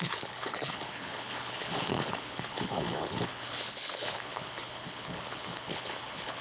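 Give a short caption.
Newborn pug puppies giving short wavering squeaks while the mother pug snuffles and licks over them, with small clicks and rustles.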